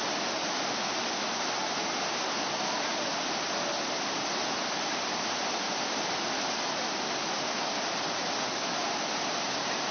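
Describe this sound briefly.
Rushing water of a tiered waterfall cascading over rock ledges, a steady even rush.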